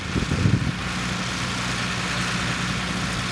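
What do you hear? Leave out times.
Ford 7840 tractor's six-cylinder turbo diesel engine running steadily while pulling a plough through stubble.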